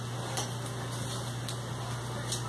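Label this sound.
playing cards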